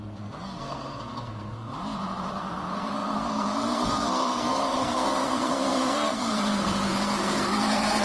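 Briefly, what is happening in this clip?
Rally car engines driven hard on a gravel forest stage, the revs climbing and dropping in steps as gears are changed.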